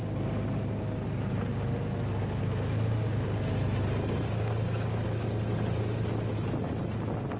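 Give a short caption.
Side-by-side UTV engine running steadily as it drives along a rough dirt track, a continuous low drone with rough road noise.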